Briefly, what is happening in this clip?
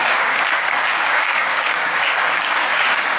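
A large audience applauding steadily, many hands clapping at once with single sharp claps standing out.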